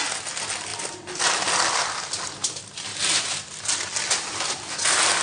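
Butter paper crinkling and rustling in irregular bursts as hands fold it around a marinated mutton leg and press it onto the aluminium foil beneath, loudest near the end.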